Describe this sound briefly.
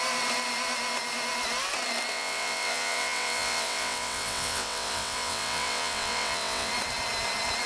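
Cordless battery-powered electric chainsaw running steadily with its chain cutting through a log, a continuous high motor-and-chain whine.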